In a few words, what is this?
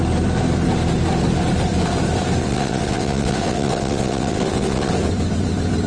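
car engine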